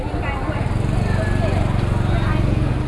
Walking through the traditional market, Construction noise, Traffic Sound
Yancheng District, Kaohsiung City, Taiwan, 16 May